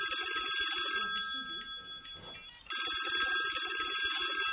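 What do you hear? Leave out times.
Mobile phone ringing.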